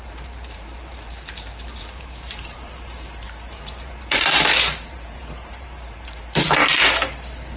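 Ice clinking and sliding on top of an upturned glass flask, in two short clattering bursts about two seconds apart, over a low steady hum.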